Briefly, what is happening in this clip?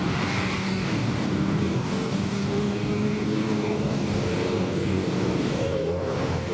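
A steady stream of motorcycles riding past, many engines running together, with single bikes revving and rising in pitch as they go by, and a few cars passing among them.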